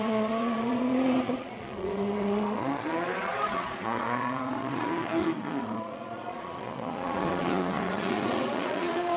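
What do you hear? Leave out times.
Supercar engines, a Ferrari and Porsche 911s among them, accelerating hard one after another. The pitch climbs through each gear and drops back sharply at every upshift.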